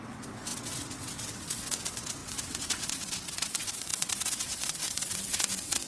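A firework spraying sparks: a steady hiss with rapid crackling, starting about half a second in and growing louder.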